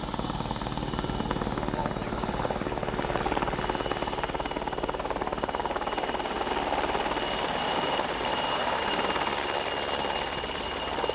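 PZL W-3 Sokol helicopter coming in to land: the main rotor beats steadily over the running twin turboshaft engines as it approaches and descends to a low hover. A steady high turbine whine rises out of the noise about halfway through.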